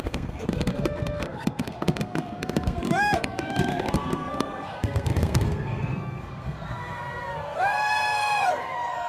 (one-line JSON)
{"title": "london, 2008, NYE fireworks and countdown with Big Ben, invisisci", "latitude": "51.51", "longitude": "-0.12", "altitude": "14", "timezone": "GMT+1"}